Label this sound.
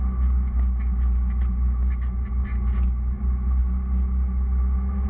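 footsteps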